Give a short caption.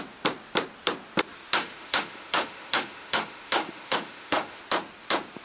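Claw hammer driving nails into wooden wall boards.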